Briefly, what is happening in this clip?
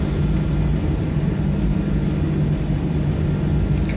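Steady low mechanical hum.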